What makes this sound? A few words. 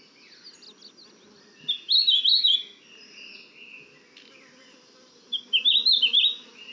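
bird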